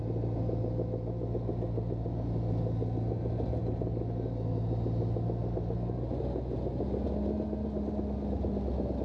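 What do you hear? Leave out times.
Small crawler dozer's diesel engine running steadily under work.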